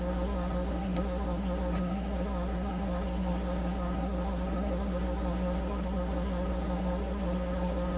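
Steady electrical mains hum, a low buzz that does not change. Two faint ticks come about one and two seconds in.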